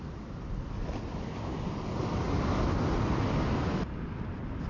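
Ocean surf, with a wave swelling and breaking and wind on the microphone. The sound drops suddenly to a quieter wash about four seconds in.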